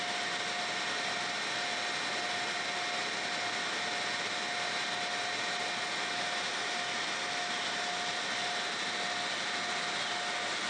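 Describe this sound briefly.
JR East HB-E300 series hybrid diesel train arriving at the platform, its diesel generator engine and equipment running with a steady drone.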